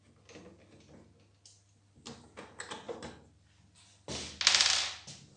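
Hand work on a plastic pressure-washer housing: faint small clicks as a Torx screw is turned out, then a louder scraping clatter about four seconds in and a sharp knock near the end as tools and parts are handled on the workbench.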